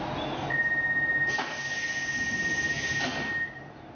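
Stockholm C14 metro car's door-closing warning: one steady high beep lasting about three seconds. Partway through it comes a hiss with a knock at its start and end as the sliding doors close.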